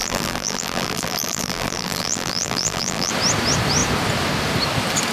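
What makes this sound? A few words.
clicks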